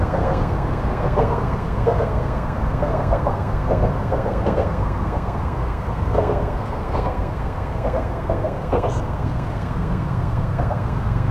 Soundscapes > Urban
AMBSea-Summer Under the Perdido Pass Bridge, passing traffic, sea gulls, wind, morning QCF Gulf Shores Alabama Zoom H1n
Underneath the bridge at Perdido Pass, Alabama Gulf Coast. Overhead traffic, wind, gulls. Beach nearby
beach, bridge, seagulls, traffic, wind